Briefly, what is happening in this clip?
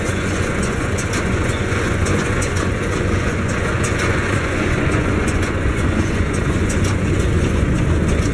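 Farm tractor engine running steadily with a rumbling idle while hitched to a round baler.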